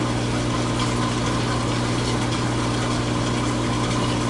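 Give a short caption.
Aquarium water circulating: a steady rushing with a low pump hum beneath it, and two brief faint clicks.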